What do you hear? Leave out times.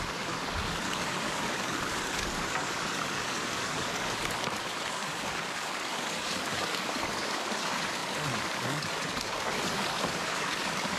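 Creek water rushing and splashing through a gap opened in a beaver dam, a steady rush.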